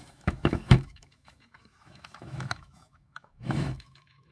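Handling noise from a small metal-studded wooden box: three sharp knocks in the first second, the loudest about a second in, as it is lifted out and set down on a table, then softer rustling and scraping twice.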